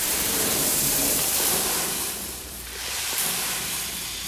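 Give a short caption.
Green coffee beans pouring out of a jute sack onto a heap.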